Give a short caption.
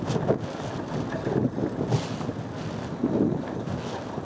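Cube Analog hardtail mountain bike riding a dirt trail.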